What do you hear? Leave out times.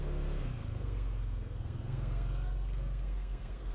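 Motorcycle engine running as the bike rides along at low speed, with road noise.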